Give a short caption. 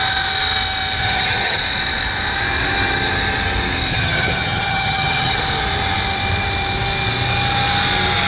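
Blade CP Pro 2 electric collective-pitch RC helicopter in flight, its motor and rotors whining steadily with small shifts in pitch as it manoeuvres.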